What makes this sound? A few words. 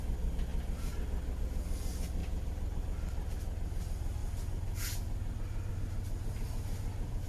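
boat engine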